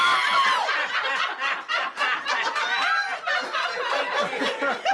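A group of women laughing together, with a high-pitched excited squeal in the first second and overlapping laughs and short exclamations after it.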